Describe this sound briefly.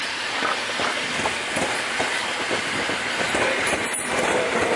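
EN57 electric multiple unit passing close by: a steady rumble of the carriages with a rapid clatter of wheels over rail joints.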